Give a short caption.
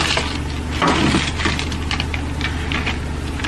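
Crinkling and clicking of plastic food packaging as the clear film and lid come off a plastic tray of fried tofu (inari) sushi.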